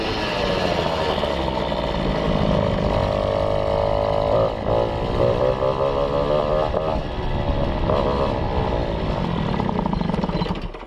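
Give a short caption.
MBK 51 moped's 50 cc two-stroke engine running under load, its pitch climbing and falling several times with the throttle.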